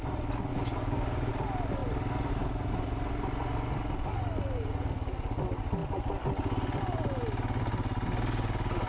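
Royal Enfield Himalayan motorcycle running steadily on the move, its engine drone constant, with three short falling tones over it at roughly even intervals.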